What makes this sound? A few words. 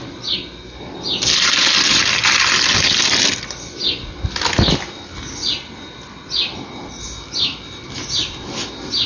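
pouring water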